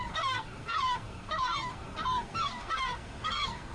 Soundscapes > Nature
BIRDSea Angry kelp gulls flying around their nests, wind and waves on Omaui Island, New Zealand
Recorded 08:37 04/01/26 Though I am placed on the rocky shore, the kelp gulls do not seem happy about my visit, since they have several nests on the central vegetation of the island. They fly above and caw, while some land on nearby rocks to keep an eye on me. Meanwhile the wind blows, resulting in moderate waves. Zoom H5 recorder, track length cut otherwise unedited.
Angry, Waves, Sea, Rocky, Field-Recording, Kelp, Laughing, Windy, Island, Morning, Zealand